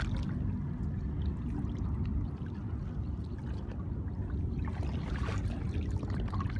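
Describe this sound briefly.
Woven bamboo fishing basket scooped through shallow lake water, with water splashing and trickling out through the weave in several spells.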